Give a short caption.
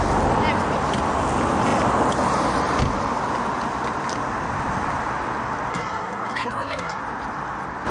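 Road traffic on a wet road.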